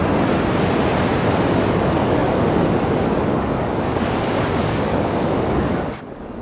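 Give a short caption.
Ocean surf with wind, a steady rushing that swells a little way in and stays strong.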